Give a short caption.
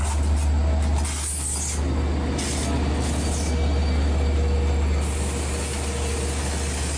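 LIRR DE30AC diesel-electric locomotive running with a steady low engine drone as it rolls slowly past at close range.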